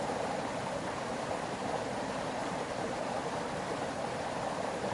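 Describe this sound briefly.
A forest stream running steadily.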